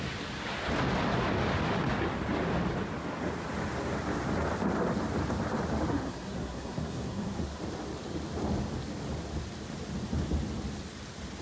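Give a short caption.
Heavy rain falling steadily in a thunderstorm.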